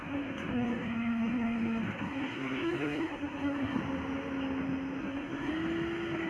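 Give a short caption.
Engine of a concrete mixer with a lift hoist running continuously and loud.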